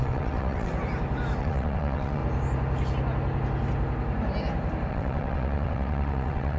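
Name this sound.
boat engine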